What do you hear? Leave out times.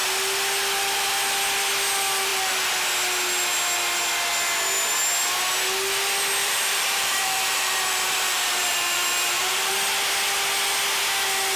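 Plunge router on a sled jig running continuously while its cutter surfaces a board in a shallow pass of about 1/16 to 1/8 inch. It makes a steady high whine whose pitch sags slightly now and then as the bit takes load in the wood.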